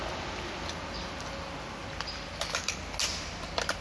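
Concrete drill bit being pushed into the SDS-plus chuck of a Makita DHR182 cordless rotary hammer: a quick run of sharp metal clicks starting about two and a half seconds in, the loudest about a second before the end.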